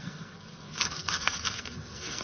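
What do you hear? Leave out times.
A kitchen knife slicing a red bell pepper on a wooden cutting board.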